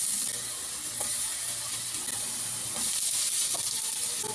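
Chopped onion sizzling in hot oil in a stainless steel frying pan, a steady hiss that is louder for the first half second and swells again about three seconds in as diced ham goes into the pan.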